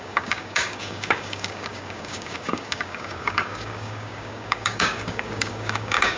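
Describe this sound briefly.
Scattered clicks, taps and light scrapes of hands and a small precision screwdriver working on an opened laptop's battery: screws being undone and the battery pack lifted out of its bay.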